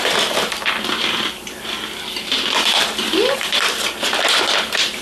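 A foil snack pouch crinkling as it is handled, in a scatter of short crackles that come thickest about halfway through.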